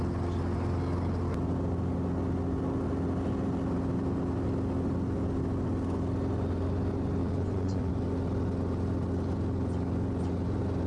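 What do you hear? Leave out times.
Light helicopter's engine and main rotor running steadily, heard from inside the cockpit as an even low drone with a steady hum over it.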